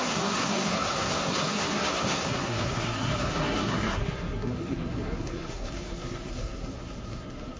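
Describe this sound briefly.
High-pressure water jets of a Futura SSA touchless car wash spraying the car, heard from inside the cabin. The spray comes and goes in passes as the gantry moves over the car.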